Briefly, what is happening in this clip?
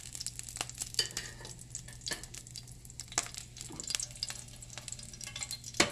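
Hot olive oil sizzling and crackling in a small frying pan around two small lizards (brown anoles) being pan-fried.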